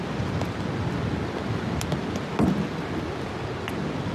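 Steady hiss of a charcoal fire flaring in a shichirin grill, with three sharp clicks about two, two and a half and four seconds in, the middle one loudest.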